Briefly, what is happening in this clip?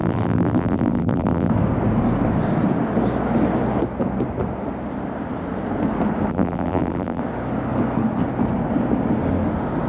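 A train rolling past, with a loud, steady rumble of wheels on rail.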